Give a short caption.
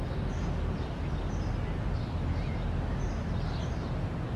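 Outdoor background ambience.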